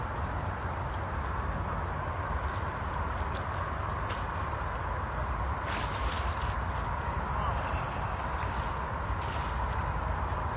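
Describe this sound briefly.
A hooked wels catfish splashing at the water surface beside an inflatable boat as it is grabbed by hand: a few short splashes.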